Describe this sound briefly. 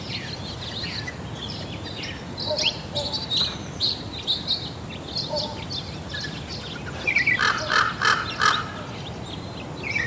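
Birds chirping and calling, with many short high chirps throughout.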